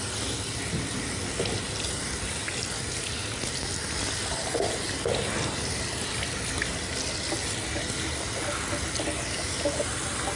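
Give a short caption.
Bathroom sink tap running steadily, water splashing into the basin as someone washes at it, with a few small clicks now and then.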